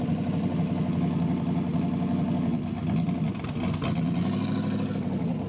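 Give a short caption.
Off-road rock bouncer buggy's engine revving hard up and down over and over while climbing a steep dirt hill.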